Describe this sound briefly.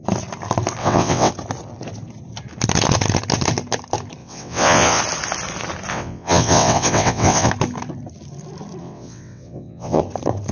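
Objects crushed one after another under a slowly rolling car tyre.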